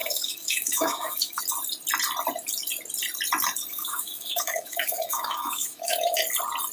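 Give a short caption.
Kitchen tap running into a stainless steel sink, the stream splashing irregularly over hands and leafy greens being rinsed under it.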